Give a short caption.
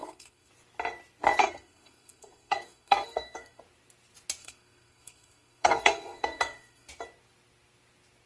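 Long steel feeler gauge blades clinking and scraping against the aluminium case and rotors of a 6-71 Roots blower as they are slid in to measure rotor-tip-to-case-wall side clearance. The sound comes in irregular clusters of light metallic clicks and taps, a few ringing briefly, with quiet stretches between.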